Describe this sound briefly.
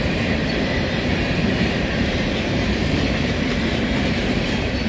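Covered hopper cars of a freight train rolling past at steady speed: continuous noise of steel wheels running on the rails.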